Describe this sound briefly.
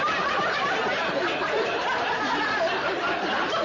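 Audience laughing and chattering, many voices overlapping without a break.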